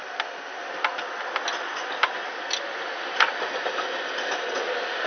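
Electric commuter train rolling past with a steady rolling noise that builds slowly. Sharp clicks come about every half second as the wheels pass over rail joints.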